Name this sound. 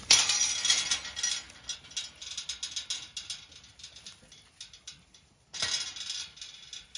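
sheep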